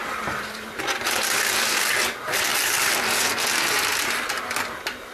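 Crinkling and rustling of wrapping being handled, starting about half a second in and loudest in the middle, with a few light clicks toward the end.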